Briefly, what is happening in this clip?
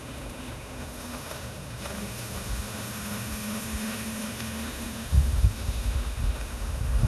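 Razor MX250 electric dirt bike's motor whining faintly as it rides along.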